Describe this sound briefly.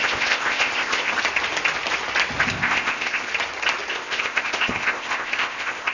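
Concert-hall audience applauding, a dense, steady patter of many hands clapping.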